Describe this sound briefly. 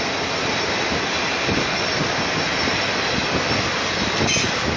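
Diesel locomotives of an approaching Union Pacific freight train heard from a distance as a steady drone.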